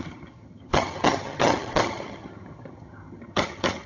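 Brothers 'Old Ironsides' 350-gram fireworks cake firing: sharp bangs in quick groups, four in about a second starting a second in, then three more in quick succession near the end.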